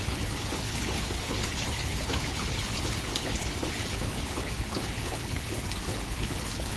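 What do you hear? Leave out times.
Steady rain falling on garden plants and a wet paved path, an even hiss with scattered sharp drop ticks.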